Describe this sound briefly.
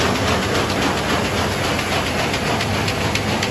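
A220 high-speed paper bag making machine running, a steady rapid mechanical clatter.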